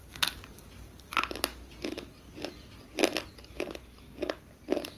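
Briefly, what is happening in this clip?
Dry slate pencils being bitten and chewed right at a clip-on microphone.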